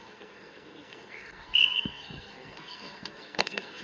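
Birds calling, crows among them, under a steady outdoor background. About two seconds in, a loud high steady whistle lasts just under a second, and a sharp knock comes near the end.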